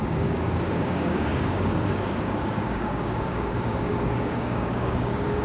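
Steady rumble of a Dutch NS electric passenger train running along the line, heading away, with a faint steady hum under it.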